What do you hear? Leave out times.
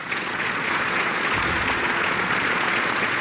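A large audience applauding.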